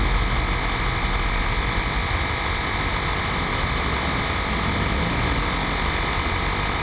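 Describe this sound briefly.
Bosch EasyPump cordless mini compressor running steadily with a constant high whine as it pumps up a car tyre, the pressure standing at about 2 bar on its way to a 2.2 bar target.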